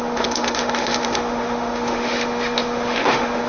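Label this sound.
plastic sleeve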